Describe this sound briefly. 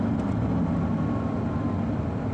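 Caterpillar C13 ACERT diesel of a 2007 MCI D4500CL coach, heard from inside the cabin.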